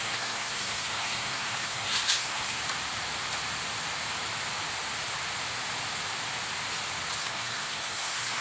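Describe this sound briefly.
Putty knife scraping wet wall putty across a plastered wall.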